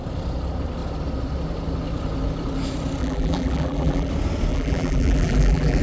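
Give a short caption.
Quadcopter drone propellers whining over a heavy rumble of wind on the microphone.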